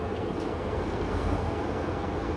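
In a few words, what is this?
woodworking machinery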